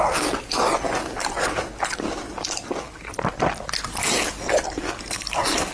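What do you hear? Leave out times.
A person biting and chewing crunchy food close to the microphone: an unbroken run of crisp crunches.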